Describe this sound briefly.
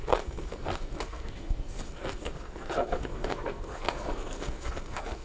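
Close-miked eating of a thick gimbap filled with pork belly, lettuce and a whole cheongyang chili, along with kimchi: continual crunching, chewing and wet mouth clicks.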